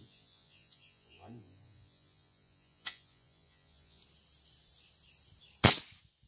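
A sharp crack about two and a half seconds in, then a much louder gunshot about five and a half seconds in with a short ringing tail. Both come from a long gun. A steady high-pitched insect chorus runs underneath.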